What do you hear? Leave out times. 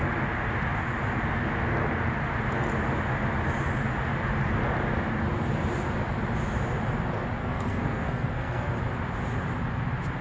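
Steady city traffic noise with a low rumble.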